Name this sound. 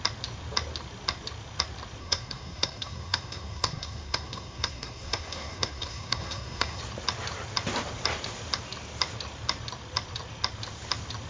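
Stirling engine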